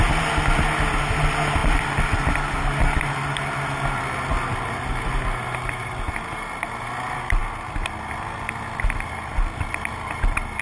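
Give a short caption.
Snowmobile engine running along a trail, with scattered sharp knocks.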